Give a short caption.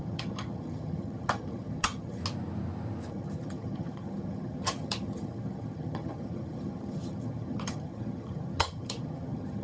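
Impact sockets being pushed onto and pulled off the hog-ring friction anvil of a DeWalt DCF899 impact wrench: more than twenty sharp metal clicks at irregular intervals, over a steady low room hum.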